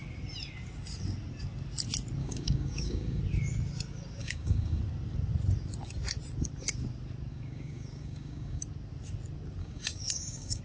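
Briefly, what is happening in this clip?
Dry leaf litter crackling in sharp, irregular clicks and ticks as a newborn macaque squirms on the ground, with a few short high chirps over a low rumble.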